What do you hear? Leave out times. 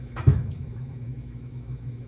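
Light clicks and taps of craft pieces and a mini hot glue gun being handled on a tabletop.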